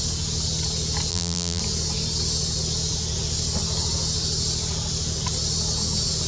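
Steady outdoor ambience: a high, even hiss over a low steady hum, with a few faint ticks and no calls from the monkeys.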